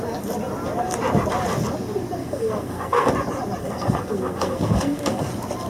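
Bernese mountain dog whining softly in short rising-and-falling whines, begging for a mandarin orange, with a few sharp clicks among them.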